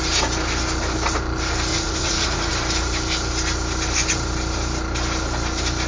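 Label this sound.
metalwork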